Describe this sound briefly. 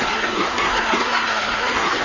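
Steady rush of flowing, splashing water, like a stream or a spillover into a pool.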